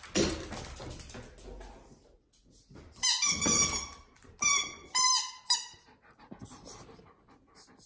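A rubber squeaky toy squeaking about five times in quick succession as a border collie bites it, after a sudden thump and a second or so of scuffling about half a second in.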